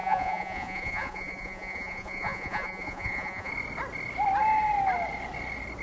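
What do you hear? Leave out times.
Night-time animal ambience: a steady, high chirring like crickets.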